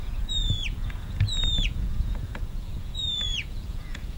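Sheepdog handler's whistle commands to a working dog: three short whistles, each a held high note that drops away at its end.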